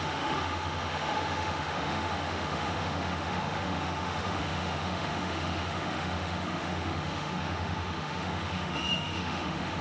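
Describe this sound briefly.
Diesel locomotives running with a steady low drone as they pull a coal train slowly past.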